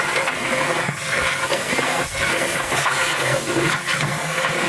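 Watery rice mixture sloshing and swirling in a large metal cooking pot as a long stick stirs it.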